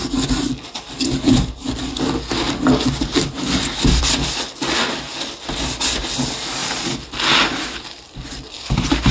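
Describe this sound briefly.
A soapy sponge, held in a gloved hand, being rubbed and scrubbed around a sink basin full of foamy paste, in irregular strokes.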